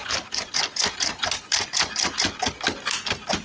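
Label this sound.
printer gears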